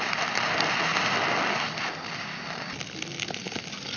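Jet-flame torch lighter hissing steadily for about two seconds as it lights a fire starter under hard split firewood, cutting off sharply, followed by the starter crackling and popping as it catches.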